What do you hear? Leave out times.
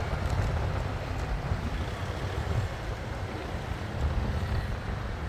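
Motorcycle riding through street traffic.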